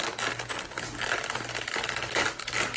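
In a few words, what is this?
plastic packaging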